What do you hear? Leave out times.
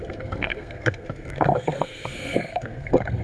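Underwater sound through a GoPro housing.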